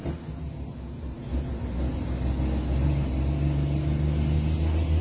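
Heavy truck's diesel engine, heard from inside the cab, running steadily under way and growing gradually louder.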